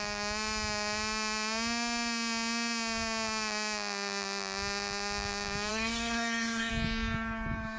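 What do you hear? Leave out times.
O.S. LA .25 two-stroke glow engine on a control-line stunt model, running flat out with a high buzzing whine.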